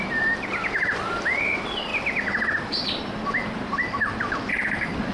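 Songbirds singing: a lively series of chirps, quick trills and rising whistled notes.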